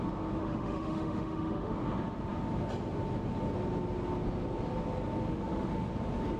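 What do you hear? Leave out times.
Loud, steady mechanical running noise with a high, steady whine over a low drone.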